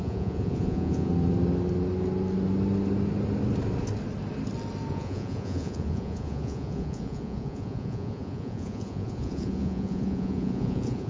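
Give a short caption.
Car engine and road noise heard from inside the cabin while driving.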